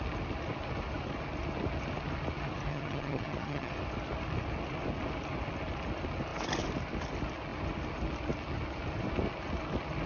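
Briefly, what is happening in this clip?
Riding noise from an e-bike: tyres rolling on asphalt and wind on the microphone, with a faint low motor hum that comes and goes.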